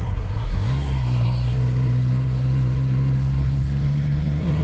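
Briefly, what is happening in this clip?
Suzuki GSX-S1000's inline-four engine running as the bike rides along.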